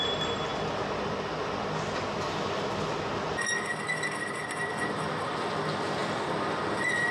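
Metal lathe running, turning a large metal disc. About halfway in, a boring tool starts cutting inside the disc's bore, adding a high steady tone, and the tone comes back briefly near the end.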